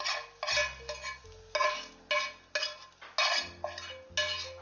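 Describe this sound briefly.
Metal spoon scraping and knocking against a frying pan as fried onion and grated carrot are scraped out into a pot of soup.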